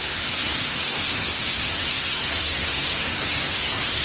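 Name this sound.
rain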